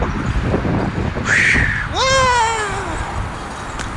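A cat meows once, a long drawn-out call that rises and then slowly falls in pitch, about two seconds in, with a short hiss-like burst just before it. Under it runs the low rumble of BMX bike tyres rolling on pavement.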